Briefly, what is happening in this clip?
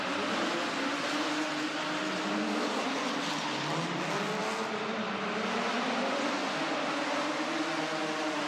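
BMW E36 3 Series rally car engine revving hard while drifting, the revs rising and falling over and over as the throttle is worked.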